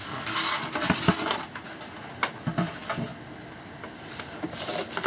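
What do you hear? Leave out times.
A thin plastic protective bag crinkling and rustling as it is handled and pulled off a computer monitor, in several stretches of dense crackling separated by short pauses.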